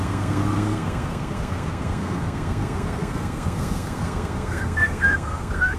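Motorcycle engine running at a steady speed with wind noise on the bike-mounted microphone, heard from the bike while riding. A few short high chirps come in from about four and a half seconds in.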